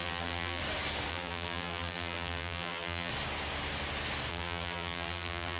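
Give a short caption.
An engine running steadily with a low hum.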